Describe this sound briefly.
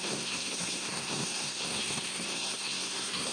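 Water jet cutter's high-pressure jet cutting through 20 mm Corten steel plate: a loud, steady high-pitched hiss.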